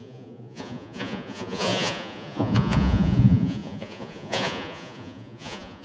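A sheet of paper being torn up in several short rips. About halfway through there is a heavy, dull low thud and rumble, louder than the rips.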